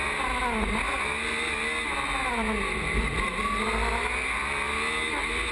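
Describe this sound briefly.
Single-seater race car's engine heard from on board, its pitch climbing under acceleration and dropping back again and again as the car accelerates and slows through the corners.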